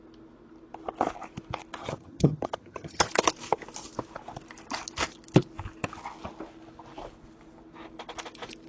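A sealed trading-card hobby box and the plastic-wrapped card pack inside being opened by hand: crinkling and tearing of wrapping, with several sharper clicks and knocks.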